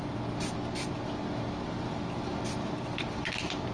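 Small fine-mist pump spray bottle of colour ink spritzed onto a rubber stamp in short hissy bursts: a couple in the first second, one past the middle, then a quick run of louder spritzes near the end.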